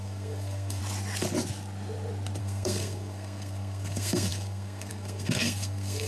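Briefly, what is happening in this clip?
Hand stretching and folding wet sourdough dough in a bowl: soft sticky handling sounds with a few sharp clicks and knocks, over a steady low hum.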